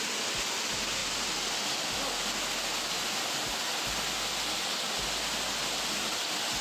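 Small waterfall pouring down a rock gorge, a steady rushing of falling water.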